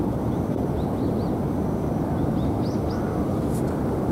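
Outdoor ambience: a steady low background rumble with a few faint, short, high bird chirps, a small group about a second in and another near three seconds in.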